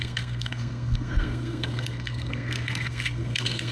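Small plastic clicks and taps as the plastic housing of a projection-TV deflection yoke is handled and its little tabs are pried apart by hand, with a dull bump a little after a second in.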